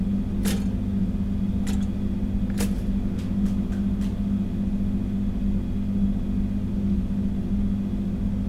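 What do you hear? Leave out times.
Foley kitchen sounds over a steady low hum.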